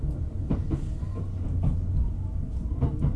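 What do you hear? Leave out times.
Onboard running noise of a JR West 287 series electric limited express train: a steady low rumble with irregular clicks from the wheels on the track, slowing as it pulls into a station, with a faint falling whine as it brakes.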